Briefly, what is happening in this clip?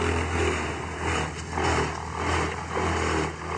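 BRUKS whole-tree wood chipper running under load as trees are fed in: a steady engine drone with frequent, irregular cracking and crunching as the wood is chipped.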